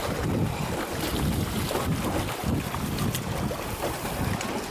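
Wind buffeting the microphone as a steady low rumble, over water washing around a small rowed sampan.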